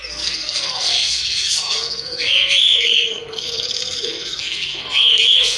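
Cockatiels chirping: a rapid, steady high chatter, with louder calls breaking in twice, about two and a half seconds in and again near the end.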